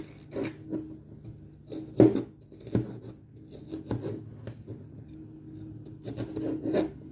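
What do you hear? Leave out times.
Kitchen knife slicing green bell pepper on a plastic cutting board: repeated knocks of the blade on the board in quick runs with short pauses. A steady low hum runs underneath.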